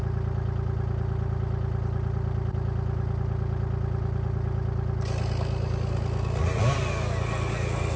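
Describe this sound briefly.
Kubota tractor's diesel engine running steadily.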